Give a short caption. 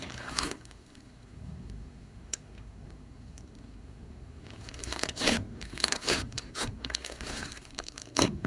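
Hands kneading, stretching and squeezing a large mass of glossy slime mixed with small bits, making a run of sticky crackles, pops and tearing sounds.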